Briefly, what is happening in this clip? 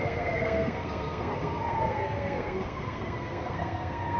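Renfe Civia electric commuter train slowing into the station, its traction motors whining in several tones that fall steadily in pitch as it brakes, over the rumble of the wheels on the rails.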